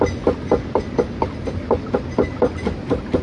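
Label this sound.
mortar and pestle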